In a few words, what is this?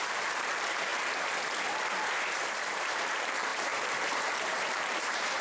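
applause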